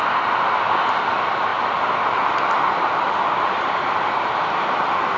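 Airbus A321neo's twin CFM LEAP-1A turbofans at takeoff power as the jet climbs away, a steady rushing jet noise.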